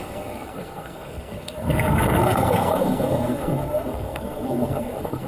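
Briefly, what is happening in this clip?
Underwater sound of a scuba diver breathing through a regulator.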